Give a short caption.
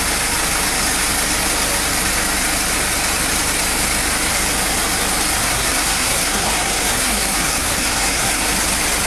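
A van engine idling steadily close by, a constant low rumble with no change in speed.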